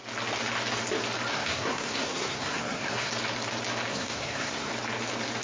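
Small whole brinjals frying in sesame oil with onions and curry leaves in a nonstick kadai, about three-quarters done. The oil sizzles steadily with scattered small crackles.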